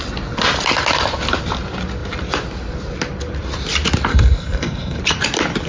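A small white cardboard box handled in the fingers: light clicks, taps and rustles of card being turned and gripped, the sharpest click about half a second in, with a couple of soft low thumps later on.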